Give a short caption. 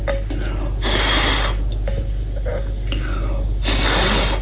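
Three faint, short puffs of breath blown by mouth across wet poured acrylic paint, pushing it outward to form a bloom.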